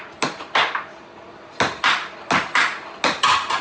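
Air hockey rally: the plastic puck clacking sharply against the mallets and table in a quick, irregular run of about ten hits, with a short lull about half a second in.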